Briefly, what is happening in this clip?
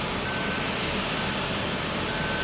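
Steady noise of an Airbus A350-900 and its pushback ground equipment on the apron.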